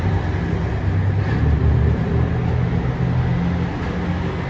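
JR Shikoku 2600 series limited-express diesel railcar pulling out of a station, its diesel engines running under power with a steady low drone over the rumble of the wheels.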